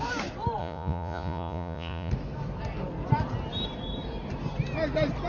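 Indoor soccer play heard from the sideline: players' and spectators' voices calling across the turf, with a few sharp thuds of the ball being kicked and a laugh close by at the start. The large dome gives the sound a roomy echo.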